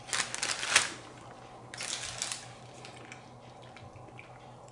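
Biting into and chewing a large, thick cookie: a cluster of crisp crunches in the first second and another about two seconds in.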